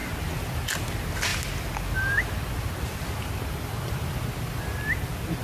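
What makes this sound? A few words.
bird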